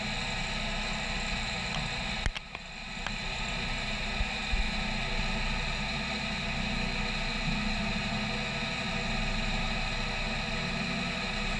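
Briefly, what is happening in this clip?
CNC milling machine's end mill adaptive-clearing a metal plate under coolant: a steady spindle and cutting whine with several held tones.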